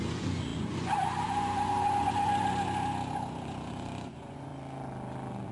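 1968 Oldsmobile Cutlass pulling away hard: the engine revs up, then the tyres squeal loudly for about two and a half seconds. After that the engine runs on more quietly as the car drives off.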